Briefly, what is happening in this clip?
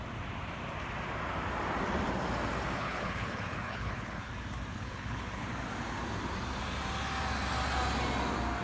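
Road traffic.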